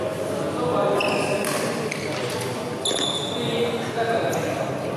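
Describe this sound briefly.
Badminton shoes squeaking on the court in several short, sharp squeals.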